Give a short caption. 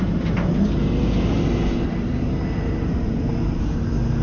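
Jerr-Dan rollback tow truck's winch pulling a car up the tilted steel bed, over the steady running of the Freightliner's diesel engine.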